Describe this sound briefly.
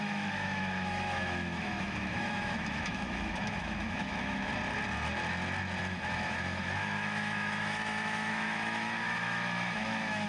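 Dirt-track pro stock race car's engine at racing speed, heard on board. Its revs drop and climb again several times as the car laps the oval, over a steady rush of noise.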